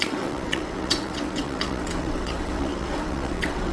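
A mouth chewing a bite of raw eggplant: faint, irregular crisp clicks of the chewing, about ten in a few seconds, over a low steady hum.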